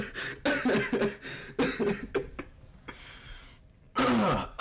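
Hard laughter from a young man in short, very loud bursts, distorted and clipping through a microphone boosted to the maximum. There is a long breathy intake about three seconds in and a final loud burst that falls in pitch near the end.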